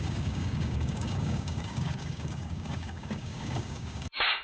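Car interior road noise: a steady low rumble of the engine and tyres on a rough, broken asphalt road. Near the end it cuts off abruptly and a brief, loud burst of noise follows.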